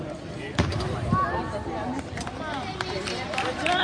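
Several people's voices talking indistinctly in a large arena, with two dull thumps, one at the start and another about a second later.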